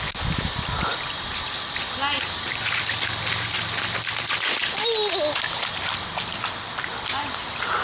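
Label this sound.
child voice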